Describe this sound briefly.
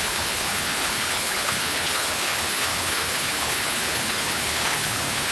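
Water pouring steadily down the steps of a cascade fountain: an even, unchanging hiss.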